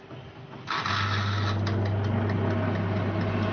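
A mini oven's control knob is turned with a sharp click and rasp about half a second in, and the oven switches on with a steady electrical hum. Its mechanical timer then ticks steadily.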